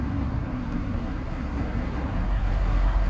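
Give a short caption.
Birds chirping over quiet outdoor ambience.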